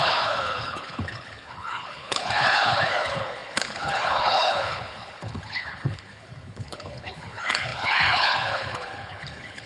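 A badminton rally: several sharp racket strikes on the shuttlecock, with players' shoes squeaking on the court mat between them.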